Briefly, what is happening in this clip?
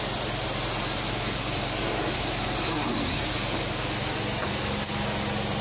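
Carpet pre-spray solution hissing steadily out of a sprayer wand as it mists onto berber carpet, over a steady low machine hum.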